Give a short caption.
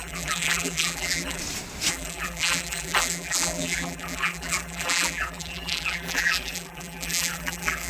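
Caged pet birds chirping: short calls scattered at irregular intervals.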